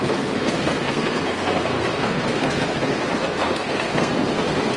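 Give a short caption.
Nickel Plate Road 765, a 2-8-4 Berkshire steam locomotive, blowing its whistle in several blasts.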